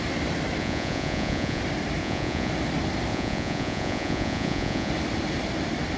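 Muddy flash-flood water and debris rushing down a mountain stream in spate, a deep, steady rush with no let-up.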